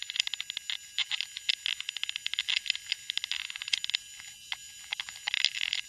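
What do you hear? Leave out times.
A fast, faint run of computer mouse and keyboard clicks, sped up along with the screen recording.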